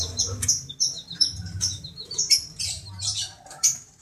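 Lovebird calling in sharp, high chirps that come in quick, irregular runs, over a faint low hum.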